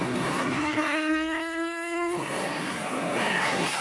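Classic superbike racing motorcycle engines running at racing speed, the note sinking as the bikes slow into a tight corner, then a rising rev about three seconds in as a bike accelerates out.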